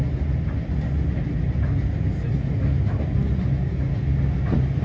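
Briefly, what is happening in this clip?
Railway carriage running along the track, heard from inside: a steady low rumble of wheels on rails, with a few faint irregular clicks.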